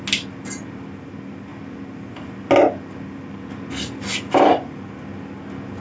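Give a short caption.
A Chinese cleaver slicing peeled tomatoes on a wooden cutting board: slow, irregular knocks of the blade meeting the board, a handful louder than the rest. A faint steady hum runs underneath.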